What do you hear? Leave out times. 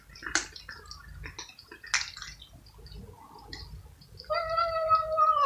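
Cats crunching dry kibble.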